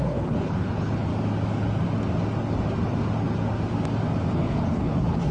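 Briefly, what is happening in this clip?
Car cabin noise while driving: a steady low rumble of engine and tyres on the road, with a steady low hum.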